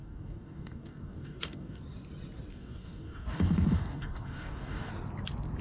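Knocks and clicks on a plastic kayak over a low wash of water: one sharp click, then a brief cluster of loud low knocks a little past halfway, then a few light clicks.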